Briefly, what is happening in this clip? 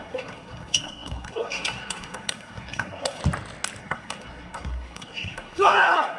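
Table tennis ball bouncing and clicking between points, with short sneaker squeaks on the court floor and voices in the hall.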